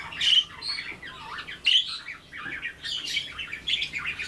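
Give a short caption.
Budgerigars chattering: a continuous stream of quick, scratchy chirps and warbles.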